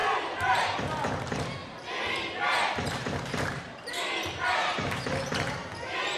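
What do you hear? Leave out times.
A basketball bouncing repeatedly on a hardwood gym floor during play, with players' and spectators' voices calling out and echoing in the hall.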